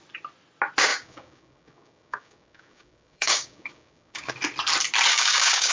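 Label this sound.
trading cards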